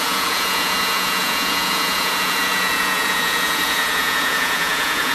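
Power drill with a large bit running steadily as it bores a hole through a plastic project-box lid, its high whine sinking slightly in pitch as the bit cuts.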